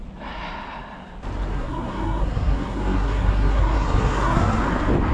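Car driving past close by: a loud rumble of engine and tyre noise that swells about one and a half seconds in and holds steady.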